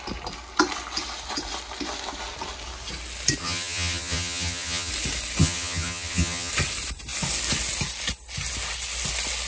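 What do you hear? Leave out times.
Eggs sizzling in a hot frying pan while a spatula stirs and scrapes them into scrambled eggs, with scattered clicks and scrapes of the spatula on the pan.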